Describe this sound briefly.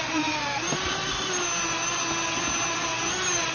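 Rotary tool (Dremel-type) with a felt polishing wheel buffing the steel shaft of a screwdriver.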